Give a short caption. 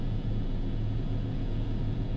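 Tractor engine running steadily under load, heard from inside the cab, driving a batwing rotary cutter through pasture grass.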